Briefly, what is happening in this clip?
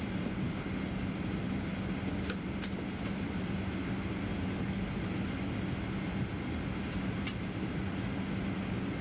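Steady cabin drone inside a Boeing 737-800 airliner during pushback: a constant low hum over a broad rush of air and machinery, with a few faint clicks.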